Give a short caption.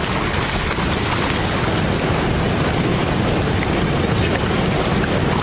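Steady rush of river water through shallow rapids, with lake sturgeon splashing and thrashing at the surface as they spawn.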